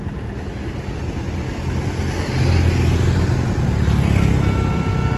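Road traffic: a passing motor vehicle's low engine rumble, swelling about two seconds in.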